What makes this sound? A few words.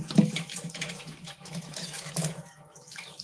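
water tap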